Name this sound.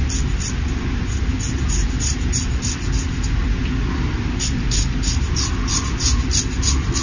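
straight razor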